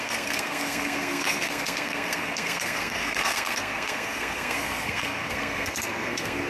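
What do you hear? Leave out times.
Cardboard shipping box being handled and pulled open by hand: faint rustling and scraping of cardboard with scattered sharp clicks and crackles over a steady hiss.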